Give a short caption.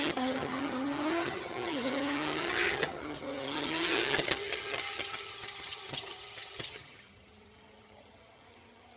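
Drift car sliding through tyre-smoking donuts, its engine revving up and down again and again over the screech of spinning tyres.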